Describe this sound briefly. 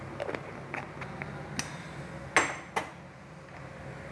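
A few sharp knocks and clinks of kitchen utensils and containers.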